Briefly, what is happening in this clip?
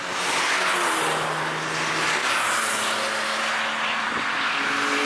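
A string of cars passing at speed one after another, about eight in all, each engine revving hard and changing gear as it goes by, with the pitch dropping as each one passes.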